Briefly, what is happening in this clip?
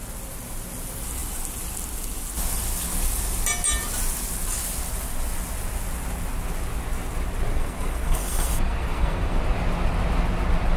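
Wagyu steak and sweet peppers sizzling on a flat-top griddle at about 400–450 degrees.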